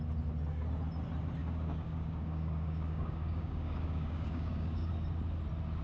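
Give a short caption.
Diesel engine of heavy earthmoving machinery running steadily under load.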